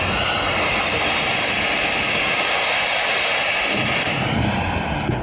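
Handheld butane torch lighter burning with a steady hiss. Near the end comes a click and the hiss cuts off.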